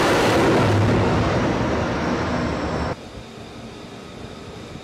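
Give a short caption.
F-35C fighter's jet engine during a low pass over a carrier deck.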